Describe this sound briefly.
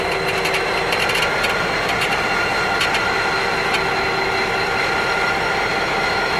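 Two diesel-electric locomotives, a BL class and a G class, rolling slowly past at low speed with their engines running steadily. Their engines carry a few steady whining tones, and wheel-on-rail clicks come now and then.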